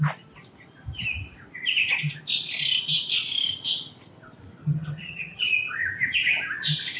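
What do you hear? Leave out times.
Birds chirping in short high runs.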